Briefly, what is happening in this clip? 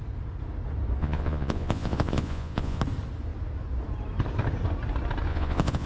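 Fireworks display: sharp bangs and crackles come in clusters, over a continuous low rumble.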